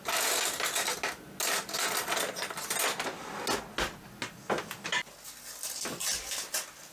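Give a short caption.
Cooking in a small kitchen: utensils clinking, knocking and scraping against pots, pans and bowls.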